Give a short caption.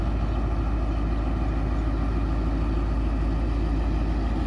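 CNR CKD8H diesel-electric locomotive's engine running loud and steady while hauling a passenger train away from a station.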